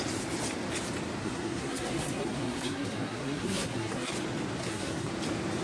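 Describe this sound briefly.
Steady low rumble of ocean surf breaking on a rocky shore, with a few brief clicks scattered through it.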